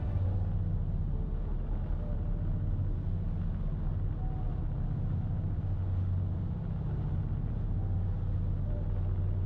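Dive boat's engine running steadily, a low, even drone.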